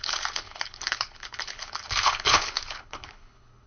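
Foil wrapper of a Panini Prizm basketball card pack crinkling and tearing as the pack is opened by hand, loudest about two and a half seconds in. It dies down a little after three seconds in to faint card handling.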